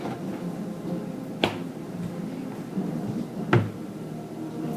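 A few sharp, short clicks or taps about two seconds apart, like small hard objects being knocked or set down.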